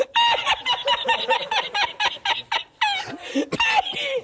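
A man laughing hard in a high-pitched, squeaky, cackling way: a rapid run of short breathless laugh pulses, then a few longer falling whoops in the last second and a half.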